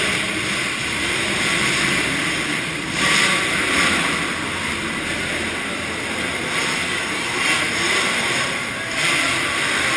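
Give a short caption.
Motocross bike engines running in an indoor motocross hall.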